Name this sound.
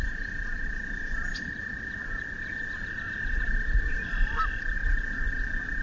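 frog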